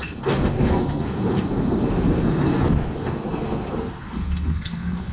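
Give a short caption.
Tram running, heard from inside the car.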